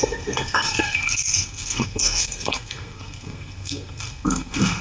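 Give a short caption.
Eating watered rice and mushroom curry by hand: chewing and wet mouth noises in short irregular bursts.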